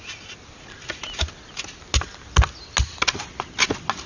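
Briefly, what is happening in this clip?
Small axe chopping a thin wooden stick: sharp wooden cracks in quick runs of several strokes.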